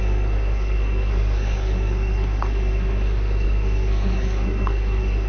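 A steady low electrical-sounding hum with a thin, faint high whine over it, broken only by a few faint ticks.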